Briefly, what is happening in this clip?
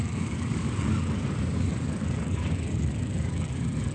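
Freight train's open-top gondola cars rolling past over the rails, a steady low rumble with no distinct beats.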